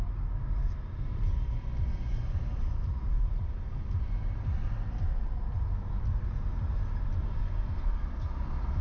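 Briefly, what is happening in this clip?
Steady low rumble of road and wind noise from a car cruising along an expressway.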